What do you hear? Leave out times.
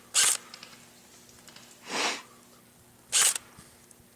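M4-style airsoft rifle fired in single shots.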